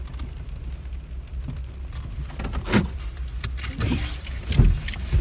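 Inside a parked car with the engine running: a steady low hum, with a few knocks and clicks in the cabin about three seconds in and again near the end.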